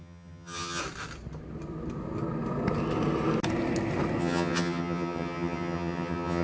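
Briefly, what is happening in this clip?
Midea air fryer switched on.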